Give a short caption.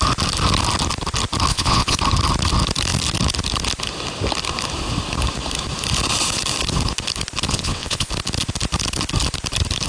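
Typhoon wind and rain hitting the microphone: a faint, dense scratchy crackle that rises and falls irregularly.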